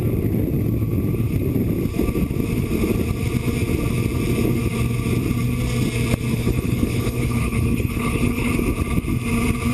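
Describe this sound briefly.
DJI F550 hexacopter's electric motors and propellers running, heard from a camera fixed to the aircraft's frame, under heavy low rumbling wind buffeting.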